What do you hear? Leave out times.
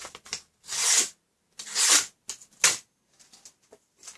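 Sheet of paper being cut with a cheap multitool's knife blade in a sharpness test: about a dozen short papery rasps with pauses between. The blade snags and tears more than it slices, which the owner takes to mean it still needs sharpening.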